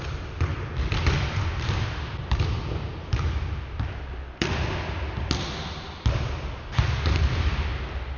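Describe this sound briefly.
Basketballs bouncing on a hardwood gym floor in irregular, overlapping thuds, echoing in the large hall.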